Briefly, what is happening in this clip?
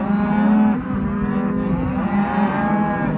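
A herd of cattle mooing and bawling, many calls overlapping.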